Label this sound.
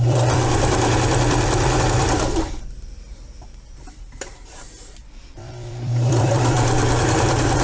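sewing machine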